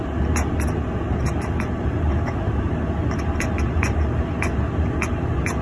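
Bengal cat chattering at a bird: short, quick ek-ek clicks and squeaks, about a dozen at irregular spacing.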